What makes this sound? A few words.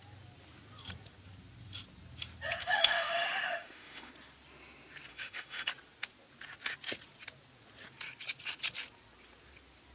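rooster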